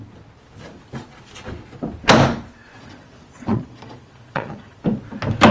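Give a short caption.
Wooden desk-bed and its metal mechanism arms knocking and clunking as the arms are hooked on and the bed is unlocked and lowered: a series of sharp knocks.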